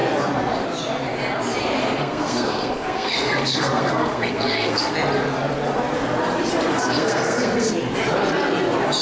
Kulturzentrum bei den Minoriten, Graz - voices
exhibition opening, shifting constellations